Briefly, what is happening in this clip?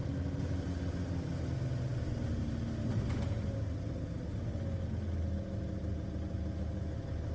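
Diesel engine of a Nissan Diesel KC-UA460 city bus pulling through its gears.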